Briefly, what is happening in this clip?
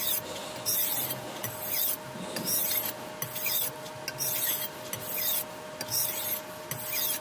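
Chef knife blade stroked back and forth on a Shapton Kuromaku 2000-grit whetstone.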